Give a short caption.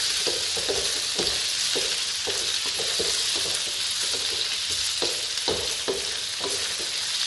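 Mustard greens stir-fried in hot oil in a metal wok.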